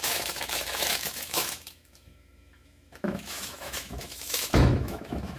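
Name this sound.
plastic bag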